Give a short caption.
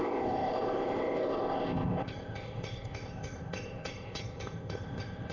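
Diesel locomotive horn on an EMD GP10, blown in a series of long blasts with short breaks.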